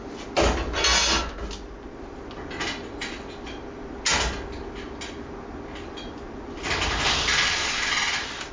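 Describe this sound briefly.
Cordless drill driving screws into a steel rack frame in short bursts.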